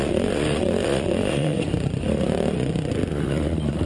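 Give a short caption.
Dirt bike engine heard from the rider's own helmet, revving up and dropping back over and over as it accelerates, shifts and slows through the turns and straights of a motocross track.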